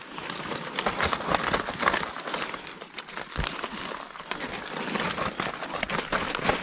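Irregular rustling and crackling as a bubu fish trap and its catch of climbing perch are handled.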